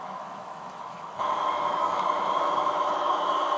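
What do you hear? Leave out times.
H0e narrow-gauge model trains running: a steady electric motor hum with a constant whine and light rolling noise from the wheels on the track.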